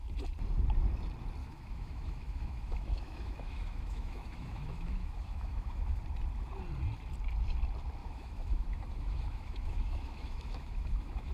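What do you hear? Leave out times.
Recreational kayaks being paddled on a calm river: water splashing and lapping around the paddles and hulls, over a steady low rumble.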